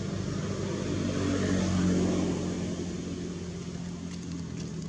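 A motor vehicle's engine running nearby, a low hum with steady noise, growing louder for about two seconds and then easing off.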